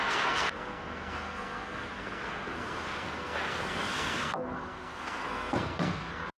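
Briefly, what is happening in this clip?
Ice hockey play close to the goal: skates scraping and hissing on the ice.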